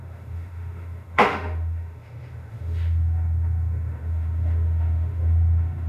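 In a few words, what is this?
handling noise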